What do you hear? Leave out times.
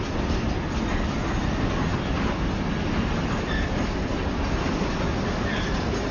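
Railroad passenger coaches and a caboose rolling past at close range: a steady rumble of steel wheels on rail.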